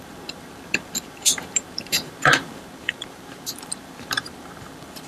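Small scattered clicks and taps of plastic jumper-wire connectors being pushed onto a Raspberry Pi 4's GPIO header pins, with one sharper click about two and a half seconds in.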